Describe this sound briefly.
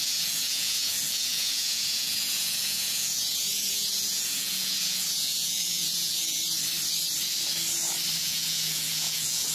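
Garden hose spray nozzle hissing steadily as a jet of water showers onto soil and plants.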